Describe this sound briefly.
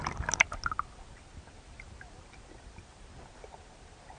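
Muffled underwater sound picked up by a camera held under the sea.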